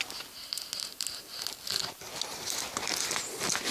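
Knife slitting birch bark lengthwise along a felled log: a quiet, irregular run of small crackles and tearing clicks as the blade cuts through the bark.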